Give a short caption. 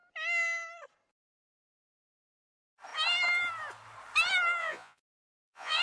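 Kittens meowing: about eight high-pitched meows in short runs with pauses between, the later ones louder.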